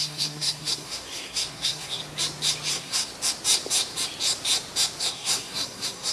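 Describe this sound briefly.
Pileated woodpecker nestlings begging at the nest hole during a feeding.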